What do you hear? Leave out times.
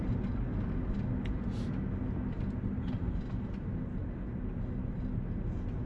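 Steady low engine and tyre road noise of a car driving, heard from inside the cabin.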